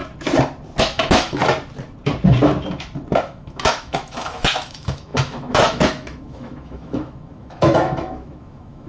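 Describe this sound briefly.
A trading-card box and its plastic-wrapped pack being handled and opened: a run of sharp clicks and clacks of cardboard and plastic.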